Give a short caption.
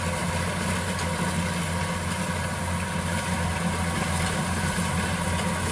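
Kubota DC-95 rice combine harvester's diesel engine and threshing machinery running steadily as it cuts rice, growing slowly louder as the machine comes closer.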